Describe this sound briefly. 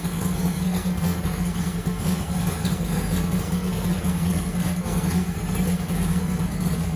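A 427 Clevor V8 (Ford Windsor block with Cleveland heads), fuel-injected, running steadily and loud just after its first fire-up in four years.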